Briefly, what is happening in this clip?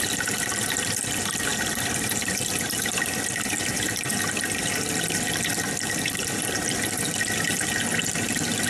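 Aquarium water bubbling steadily: a dense stream of air bubbles from an air stone breaking at the surface, a continuous fine splashing and trickling made of many tiny pops.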